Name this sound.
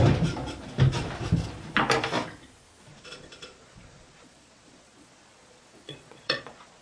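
plastic bag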